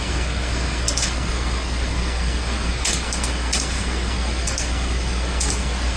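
Computer mouse button clicking: about ten short, faint clicks scattered irregularly, some single and some in quick pairs, over a low steady hiss.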